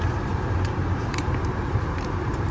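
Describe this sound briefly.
Steady low rumble inside a car's cabin.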